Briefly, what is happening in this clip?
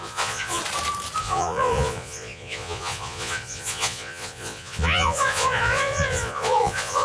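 Thin plastic bags crinkling and rustling as handfuls of neem flowers are pushed into them, with birds calling in the background.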